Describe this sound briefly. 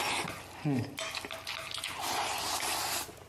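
Chopsticks clicking and scraping against a metal bowl as rice and toppings are mixed and eaten, with chewing and slurping mouth sounds.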